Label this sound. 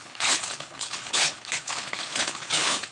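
wrapping paper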